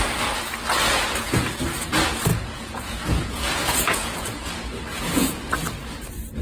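Loose paper notecards being handled and leafed through: soft, uneven rustling with a few sharp flicks of card, the sharpest about three and a half seconds in.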